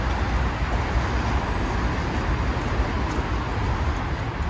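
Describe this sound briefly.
Steady distant city traffic rumble, with a few faint, short, high chirps over it.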